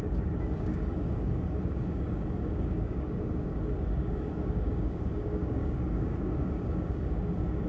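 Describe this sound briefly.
Steady road noise of a car driving at speed through a road tunnel, heard from inside the car: a constant low rumble of tyres and engine.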